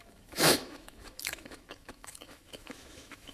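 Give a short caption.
Close-up eating sounds: crunching on raw onion and chewing Maggi noodles, with a metal fork clinking and scraping on a steel plate.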